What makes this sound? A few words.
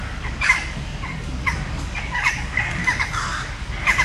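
animal call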